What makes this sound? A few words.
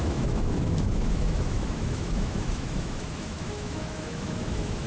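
thunderstorm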